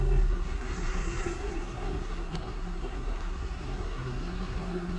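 Steady wind and road noise from a mountain bike rolling along wet asphalt, with a faint steady hum running under it.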